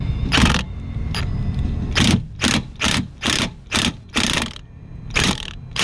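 Impact wrench with an 11/16 socket fired in about ten short bursts, zipping the nut off the steering intermediate shaft's upper joint pinch bolt while the bolt head is held with a wrench.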